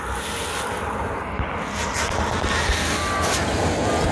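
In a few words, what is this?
footsteps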